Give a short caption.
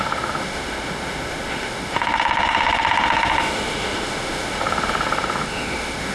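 Black woodpecker drumming on a pine trunk.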